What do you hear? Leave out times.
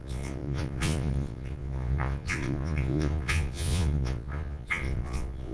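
Close-miked mouth sounds of a person eating chow mein noodles and chicken by hand: wet chewing and lip smacks in a string of short clicks, over a low steady hum.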